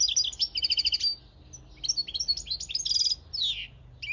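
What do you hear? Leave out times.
Caged wild-caught European goldfinch singing.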